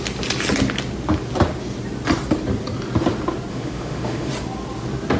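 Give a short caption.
Cardboard trading card boxes being handled and set down on a table: scattered light taps and knocks.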